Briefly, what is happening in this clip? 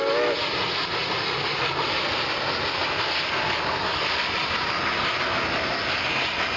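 Steam locomotive's chime whistle blowing two long blasts, with a few short wavering notes between them.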